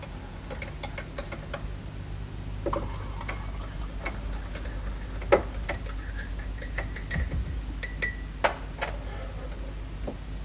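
Small clinks and taps of mugs, a teaspoon and jars on a kitchen counter as coffee is made, with two louder knocks at about five and eight and a half seconds in, over a faint low hum.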